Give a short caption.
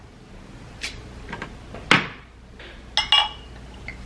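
Hands handling a drink bottle and glassware, with several sharp clicks and clinks.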